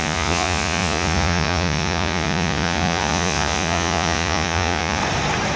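Steady street traffic noise, with the low rumble of vehicle engines running close by.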